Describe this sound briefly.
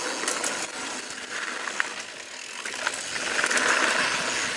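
Santa Cruz 5010 full-suspension mountain bike rattling and clattering as it rides down a rough dirt trail: parts and chain clanking over the bumps, tyres on dirt, with several sharp knocks at the harder hits.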